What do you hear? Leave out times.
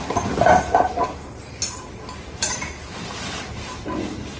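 Crockery and cutlery clinking and knocking together as they are packed.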